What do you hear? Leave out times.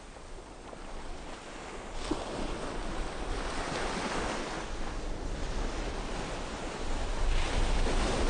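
Small ocean waves breaking and washing up a sandy beach.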